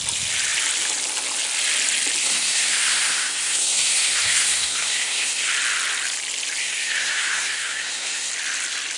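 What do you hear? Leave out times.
Water showering from a plastic watering can's rose onto loose compost.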